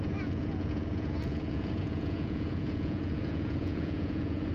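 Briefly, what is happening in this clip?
Steady engine drone and road noise heard from inside a moving vehicle, a constant hum that holds one pitch.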